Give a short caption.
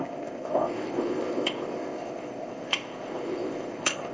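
Metal spoon clinking against a small glass bowl while sauce is stirred.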